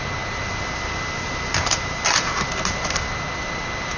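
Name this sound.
recording hiss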